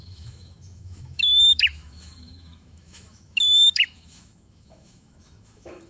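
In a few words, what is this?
songbird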